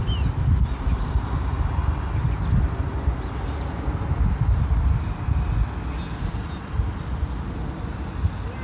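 Wind buffeting the microphone in uneven gusts, over the faint, steady high whine of a small RC model plane's electric motor and propeller flying at a distance.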